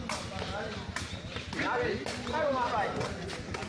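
Sepak takraw ball kicked three times in a rally, sharp smacks about a second apart, starting with the serve, with spectators' voices calling out between the kicks.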